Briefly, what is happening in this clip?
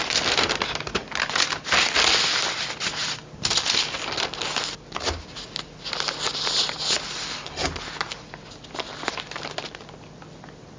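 Baking paper rustling and crinkling in bursts as it is rolled and wrapped around a roll cake.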